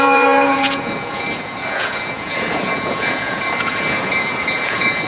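Freight locomotive's air horn sounding a loud chord of several notes for about a second and a half, then breaking off into the quieter running noise of the approaching train.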